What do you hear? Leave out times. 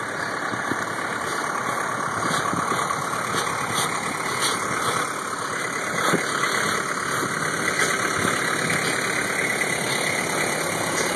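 Street traffic: cars driving past on the road.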